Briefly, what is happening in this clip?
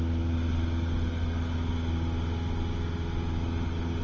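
Cessna 172SP's four-cylinder Lycoming engine and propeller running steadily at climb power just after takeoff, heard from inside the cabin as a loud, even drone.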